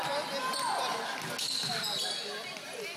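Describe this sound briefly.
Sounds of a basketball game in an echoing gym: the ball bouncing on the hardwood, sneakers squeaking, and players and spectators calling out.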